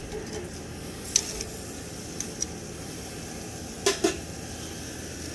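Two sharp metallic clinks about three and a half seconds in, with a lighter one earlier, from metal being handled at a barbecue grill. A steady low outdoor rumble runs underneath.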